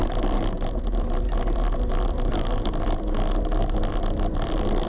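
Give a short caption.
Wind buffeting and rumbling on a camera microphone with no wind suppression during a bicycle ride, a loud steady rush with constant low rumble.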